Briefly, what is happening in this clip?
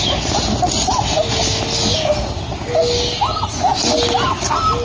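German shepherd puppies squeaking and whining in a rapid, near-continuous string of short high-pitched cries while they play.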